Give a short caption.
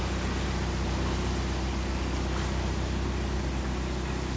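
Narrowboat's diesel engine running steadily as the boat cruises slowly, a low, even drone.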